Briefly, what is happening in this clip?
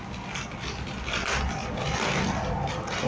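Plastic courier mailer bag being slit with a utility knife and pulled open by hand.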